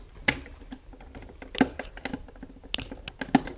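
Plastic front cover of a UniFi in-wall access point being pressed and snapped onto its wall-mounted base: about five sharp plastic clicks and taps, the strongest about one and a half seconds in and shortly before the end.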